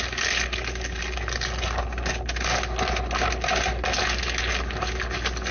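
Plastic zip-top bag crinkling and rustling in irregular crackles as hands handle and mix the buttermilk marinade inside it.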